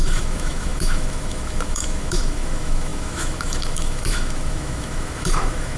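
About half a dozen sharp computer mouse clicks at irregular intervals, made while adjusting effect settings on screen, over faint room tone.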